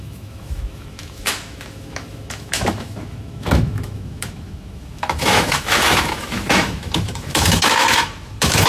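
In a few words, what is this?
handling noise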